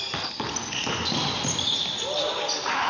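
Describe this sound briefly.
Basketball bouncing on a hardwood gym floor during live play, with players' voices calling out, all echoing in the hall.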